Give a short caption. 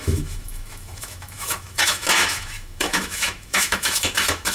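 A deck of Golden Universal Tarot cards being shuffled by hand: an uneven run of quick card clicks and slaps.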